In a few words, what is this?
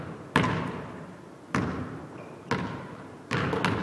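basketball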